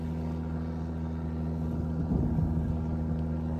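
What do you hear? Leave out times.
Kubota 93 combine harvester's diesel engine running steadily under load while it cuts rice, with the rushing clatter of its cutting and threshing gear.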